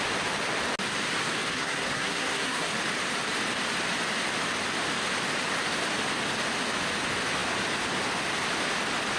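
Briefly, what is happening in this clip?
The flooded River Irwell running high and fast, a steady, even rush of water.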